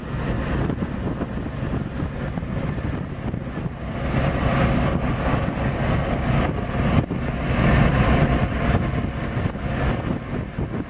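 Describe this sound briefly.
Wind blowing across the microphone on the deck of a ship under way, over a steady low drone from the ship and its wake, gusting louder a few times.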